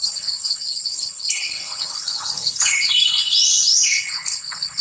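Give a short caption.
Insects trilling steadily in a high, rapidly pulsing drone, with short rising bird chirps scattered throughout.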